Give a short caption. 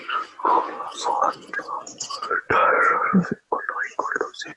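A man quietly whispering and muttering under his breath in short, broken phrases.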